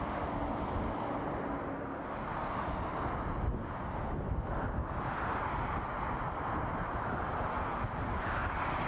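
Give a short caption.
Motorway traffic going by: lorries and cars passing at speed, their tyre roar and engine noise swelling and easing as each vehicle goes past.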